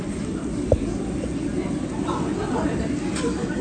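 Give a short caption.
Steady background chatter with scattered clinks of tableware and metal tongs on a charcoal grill's wire grate, while pork slices sizzle on the grill.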